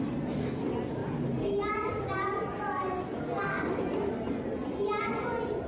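Young children's voices chattering and talking over one another, with the higher voices of several girls standing out every second or so.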